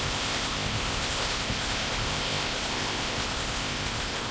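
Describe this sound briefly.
Heavy rain pounding on a vehicle's roof and windshield, heard from inside the cabin: a loud, steady rush with a low rumble underneath.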